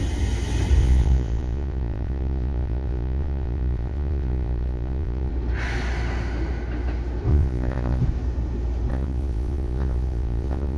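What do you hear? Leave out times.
Seibu 2000 series electric train heard from inside the car, pulling away and accelerating.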